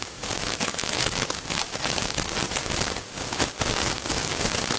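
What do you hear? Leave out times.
Tent fabric, a sleeping bag and camping gear rustling and crinkling as they are handled and packed away, with irregular sharp crackles.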